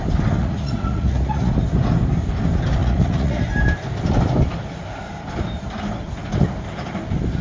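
Open freight wagons of a bauxite train rolling past: a steady low rumble of steel wheels on rail, with a few clanks as wheels cross rail joints.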